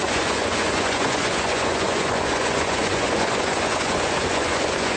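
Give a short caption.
Heavy rain falling steadily on leaves, an even hiss that does not let up.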